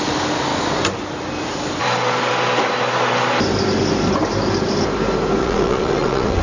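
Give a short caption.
Shot blasting machine and its extraction fan running: steady machine noise with a humming tone, changing abruptly several times.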